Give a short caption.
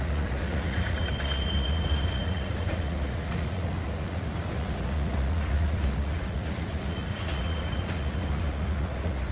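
Freight cars of a manifest train rolling past.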